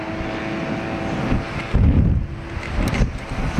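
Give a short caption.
Wind buffeting the microphone in repeated gusts as the Slingshot reverse-bungee capsule swings and spins through the air.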